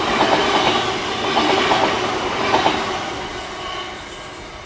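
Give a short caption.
Toy bullet train running on plastic track.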